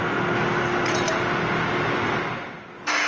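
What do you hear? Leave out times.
Electric router spindle on a gantry woodworking machine running and cutting into a wooden cylinder held in a jig. It makes a loud, steady whine with the rush of the dust extraction.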